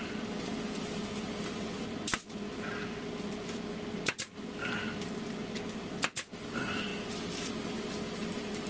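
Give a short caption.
Arrow PT50 pneumatic staple gun firing staples through foil insulation.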